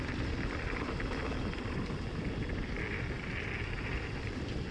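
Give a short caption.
Mountain bike rolling fast down a dirt trail covered in fallen leaves: steady tyre noise over dirt and dry leaves mixed with wind on the microphone, and a few sharp clicks and rattles from the bike over bumps.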